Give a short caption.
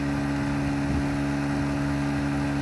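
Tow boat's engine running steadily at towing speed, a constant drone that does not change.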